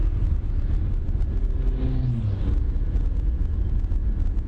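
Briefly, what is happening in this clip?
Steady low rumble of engine and road noise inside a car travelling at highway speed.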